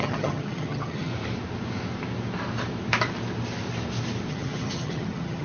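A person quietly chewing a chicken nugget, with a few faint clicks over a low, steady room hum.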